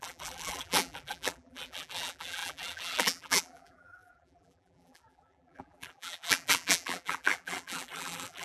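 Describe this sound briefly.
Makita 18V cordless drill working a bit into a wooden slat on a steel frame: a first run with sharp clicks, a pause.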